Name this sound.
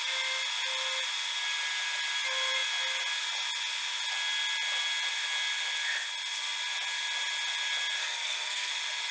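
lathe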